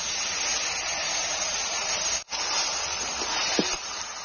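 Marinated chicken sizzling loudly in a hot karahi with fried onions and tomato and no oil, as it is stirred in with a steel spatula. A steady, high hiss, with a momentary drop-out about halfway through.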